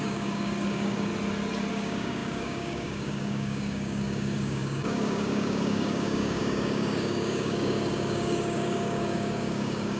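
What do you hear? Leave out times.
Robot vacuum-mop running as it sweeps and mops a hard floor, a steady motor hum.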